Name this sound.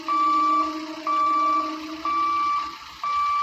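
crossing alarm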